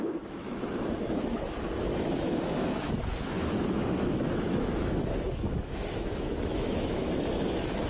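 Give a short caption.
Wind buffeting the microphone of a camera moving fast down a ski slope: a steady rushing that swells and dips, mixed with the hiss of snow underfoot.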